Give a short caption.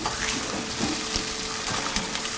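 Veal cutlets sizzling in hot oil in a sauté pan on a gas burner, a steady frying hiss with occasional light clicks of metal tongs against the pan.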